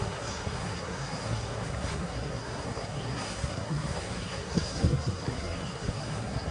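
An insect chirping: a steady train of short, high chirps at one pitch, several a second, starting about two seconds in. Underneath is a low rumble with a few soft thumps of footsteps in tall grass.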